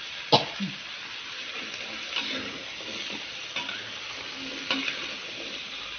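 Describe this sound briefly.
Long beans sizzling steadily in a hot wok as they are stir-fried, with a metal spatula scraping and knocking against the pan now and then.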